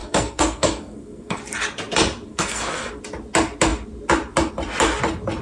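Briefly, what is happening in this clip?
Red velvet cake batter being stirred by hand in a glass mixing bowl, the utensil clinking and scraping against the glass in quick, irregular taps.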